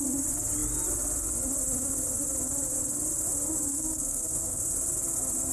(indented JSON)
{
  "title": "mosquitoes, crickets and deer, South Estonia",
  "date": "2010-07-12 23:23:00",
  "description": "mosquitoes attacking my windscreens while recording evening insect sounds, then a deer crosses in front and starts barking",
  "latitude": "58.21",
  "longitude": "27.18",
  "altitude": "39",
  "timezone": "Europe/Tallinn"
}